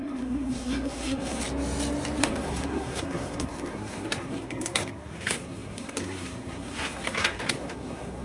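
A large sheet of pattern paper rustling and crackling as it is handled, lifted and folded over, the crackles loudest in the second half. A steady low hum runs underneath.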